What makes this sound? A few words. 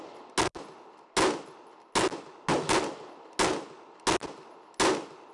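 gunfire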